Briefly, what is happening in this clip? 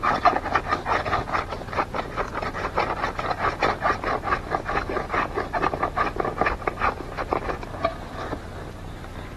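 A hand-held blade scraping bark and wood off a pole in quick, repeated strokes.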